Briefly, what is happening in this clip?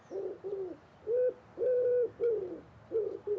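Male common wood pigeon cooing: repeated phrases of low hoots.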